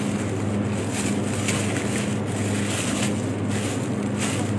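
Steady low hum of supermarket refrigerated produce cases, with a faint regular pulsing in it, broken by several brief rustles.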